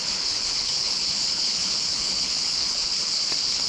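Steady, high-pitched chorus of insects chirring, with a soft hiss beneath it.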